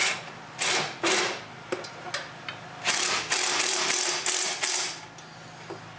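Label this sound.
impact driver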